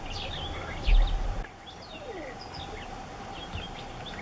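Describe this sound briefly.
European bee-eaters calling and chattering.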